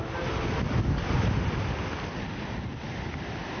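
Hurricane wind: a rushing storm noise with a deep rumble, swelling about a second in and easing off toward the end.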